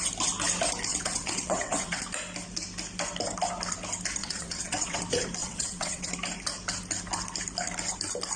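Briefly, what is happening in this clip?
A fork beating raw eggs in a stainless steel bowl: a steady run of quick metal clinks and scrapes against the bowl.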